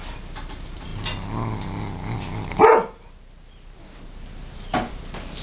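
A cat growls low and steadily while chewing a dog's dental chew stick, then gives one loud, short cry about halfway through. A few sharp clicks follow near the end.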